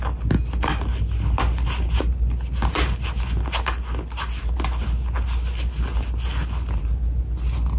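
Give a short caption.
UNO playing cards being handled and sorted by hand: soft sliding and rustling of card against card.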